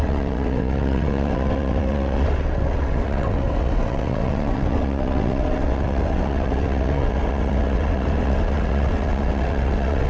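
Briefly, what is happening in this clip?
Triumph Tiger Explorer 1200's three-cylinder engine pulling away and accelerating through the gears.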